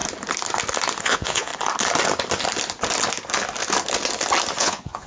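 Clear cellophane wrapping being peeled and crumpled off a perfume box, crinkling irregularly the whole time, with a louder crackle near the end.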